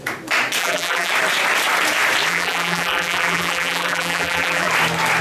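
Audience clapping, breaking out suddenly just after the start and holding steady. A low steady tone comes in under the applause about halfway through.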